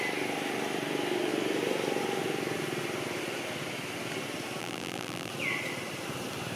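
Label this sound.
outdoor ambience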